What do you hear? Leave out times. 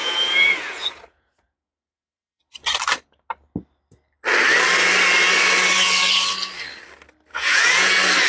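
Battery-powered chainsaw cutting into a wooden block in trigger bursts.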